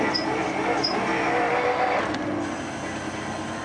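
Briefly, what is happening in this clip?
Truck-mounted borewell drilling rig running steadily while drilling, its engine a continuous drone.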